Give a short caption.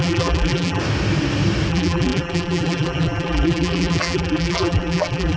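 Prawns in a thick, reducing sauce simmering in a nonstick wok, with a steady fan-like hum under it, as the sauce cooks down to a sticky glaze.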